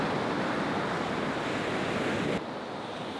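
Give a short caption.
Ocean surf rolling in and washing up the shore, rising and falling in waves, with wind buffeting the microphone.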